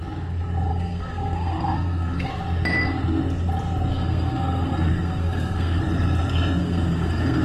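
Water running from a tap into a sink, growing gradually louder, with a single sharp clink about three seconds in.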